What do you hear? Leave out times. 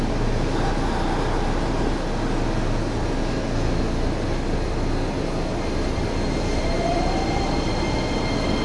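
A JR West 225 series and 223 series electric multiple unit pulling away from a station. Its traction motors' inverter whine rises in pitch as it gathers speed.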